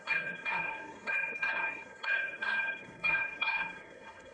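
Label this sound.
level crossing bell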